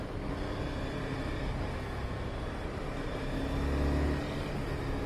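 Motorcycle engine running at a steady road speed under wind noise rushing past the rider. A low rumble swells briefly about three and a half seconds in.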